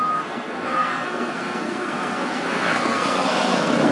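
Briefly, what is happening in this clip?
Manitou telehandler's diesel engine running under work.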